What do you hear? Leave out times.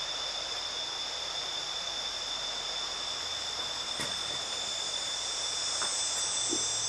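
Crickets and other insects chirping in a steady, high-pitched chorus.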